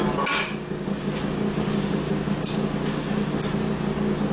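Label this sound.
kitchenware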